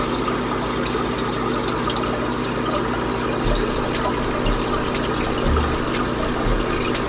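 Aquarium air curtain bubbling: a steady rush of fine air bubbles streaming up through the tank water.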